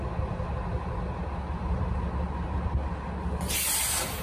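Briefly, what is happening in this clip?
Articulated city bus idling, with a short click.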